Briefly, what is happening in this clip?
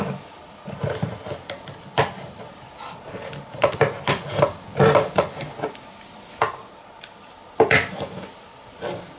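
Plastic K'nex rods and connectors being pressed and snapped together by hand: scattered sharp clicks.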